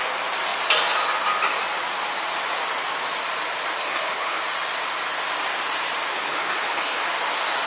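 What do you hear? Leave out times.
Demolition machinery working on a concrete building: a steady din of heavy plant.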